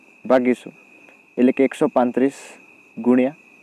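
A cricket trilling, one steady high-pitched note that carries on without a break under a man's voice speaking in short phrases.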